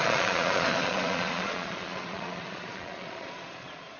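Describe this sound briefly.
Road traffic over a level crossing: a bus drives across.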